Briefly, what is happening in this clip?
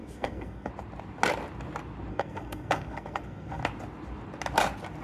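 A hard white plastic accessory box being handled and worked open, with a run of sharp plastic clicks and knocks, about five loud ones spread out with smaller taps between.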